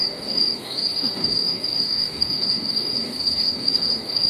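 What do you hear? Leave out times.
A cricket chirping steadily.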